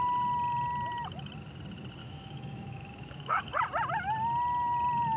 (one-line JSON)
{"title": "Tall Grass Prairie - A coyote is howling during the night, in the Tall Grass Prairie, Oklahoma, USA", "date": "2013-05-10 22:00:00", "description": "A coyote yelling when a plane is passing by, during the night, in the Tall Grass Prairie. Some cricket are singing too. Sound recorded by a MS setup Schoeps CCM41+CCM8 Sound Devices 788T recorder with CL8 MS is encoded in STEREO Left-Right recorded in may 2013 in Oklahoma, USA.", "latitude": "36.71", "longitude": "-96.39", "altitude": "266", "timezone": "America/Chicago"}